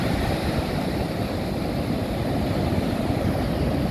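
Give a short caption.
Ocean surf breaking and washing up a sandy beach, a steady rush with a heavy low rumble, likely with wind on the microphone.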